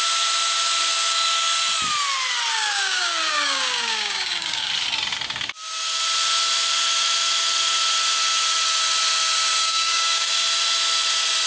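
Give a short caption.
Arbortech Mini Pro power carver's motor running with a steady high whine.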